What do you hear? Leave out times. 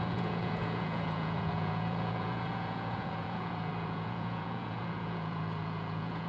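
Kubota tractor's diesel engine working steadily while pulling a disc plough through brush.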